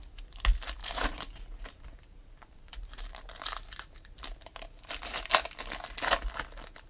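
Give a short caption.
Foil trading-card pack wrappers being torn open and crinkled, in repeated short bursts of rustling, with cards being handled in between.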